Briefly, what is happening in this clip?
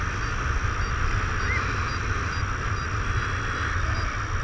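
Wind rushing over the camera microphone in flight under a paraglider.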